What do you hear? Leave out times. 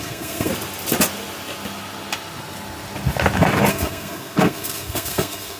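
Clear plastic saree boxes being handled and shifted.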